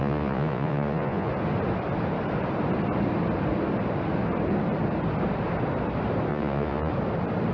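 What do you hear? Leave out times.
Ocean surf washing in, a steady rushing noise that swells slightly now and then.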